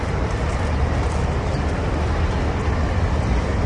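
City street ambience: a steady low traffic rumble with the voices of passers-by.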